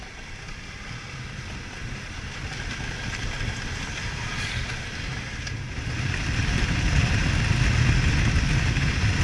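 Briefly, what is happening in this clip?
BMW F800GS motorcycle under way: its parallel-twin engine running steadily with wind and road noise.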